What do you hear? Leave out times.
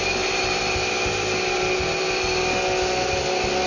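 Bosch AQT 33-11 electric pressure washer running, a steady motor-and-pump whine over the hiss of its water jet as it sprays a scooter.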